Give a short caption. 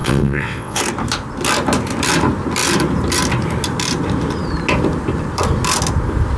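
Ratchet wrench clicking in irregular runs as a Jeep hood-hinge bolt is worked loose.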